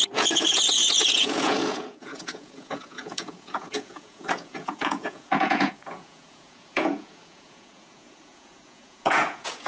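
Bi-metal hole saw in a small, low-power benchtop drill press cutting through plywood for about two seconds, then stopping. Scattered light wooden clicks and knocks follow as a cut plywood circle is handled, with a sharper knock near the end.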